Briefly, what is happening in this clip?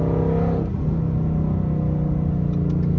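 Ford Mustang GT's 5.0 V8 with a loud exhaust, heard from inside the cabin while driving.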